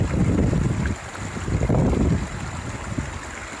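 River water rushing over rocks, with gusts of wind rumbling on the microphone. The noise is loudest in the first second and again around two seconds in.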